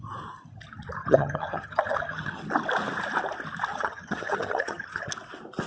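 A hooked fish thrashing and splashing at the surface of a shallow river as it is played in, a busy run of irregular splashes from about a second in until near the end.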